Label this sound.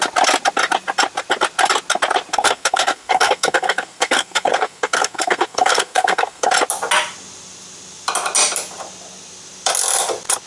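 ratchet wrench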